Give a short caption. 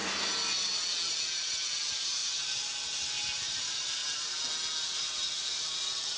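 A few knocks.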